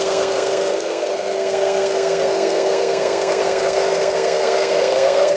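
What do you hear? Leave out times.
Electric drive motors and hydraulic pump of RC construction models, a gravel shaker screen and a Volvo L250G wheel loader, whining steadily.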